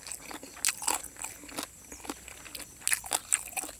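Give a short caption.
A person chewing and crunching crisp raw green vegetables close to the microphone, with an irregular run of wet bites and crunches.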